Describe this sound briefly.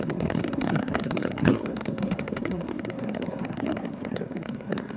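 Street traffic and road noise from a moving bicycle: a steady noisy rumble of car traffic and tyres, crossed by rapid small clicks and rattles.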